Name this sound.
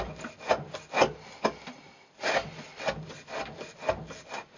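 knife cutting rope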